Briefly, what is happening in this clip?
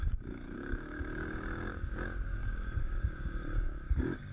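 Dirt bike engine heard from on board while riding a rough dirt track, the throttle opening and closing as it revs up and down, with a few brief throttle-offs. Knocks and clatter from the bike over the bumps and wind rumble on the microphone run under it.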